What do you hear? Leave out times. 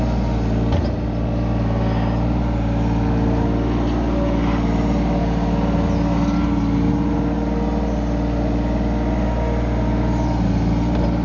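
Kobelco mini excavator's diesel engine running steadily under load from the operator's seat, while the hydraulics work the boom and bucket digging and dumping soil.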